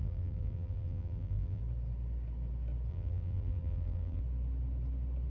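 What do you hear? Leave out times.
Steady low drone of a truck's engine and tyre noise heard inside the cab while cruising on the highway.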